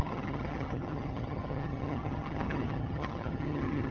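Motorcycle engine running under way on a dirt trail, mixed with wind rush on the microphone. A few sharp clicks come about three seconds in, and a steadier engine tone sets in near the end.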